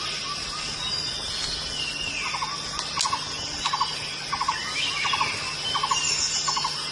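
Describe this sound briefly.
Forest birds calling over a steady, high-pitched insect drone: repeated falling whistled calls.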